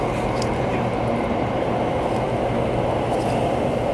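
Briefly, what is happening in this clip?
Taiwan High Speed Rail 700T train heard from inside the car, running through a tunnel and slowing for a station. A steady rumble runs under a motor whine that slowly falls in pitch as the train loses speed.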